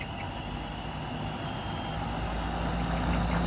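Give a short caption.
A minivan driving past close by.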